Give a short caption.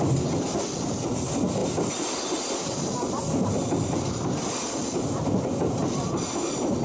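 Open-top coal wagons of the Babaranjang freight train rolling past close by: a steady, loud noise of steel wheels running on the rails.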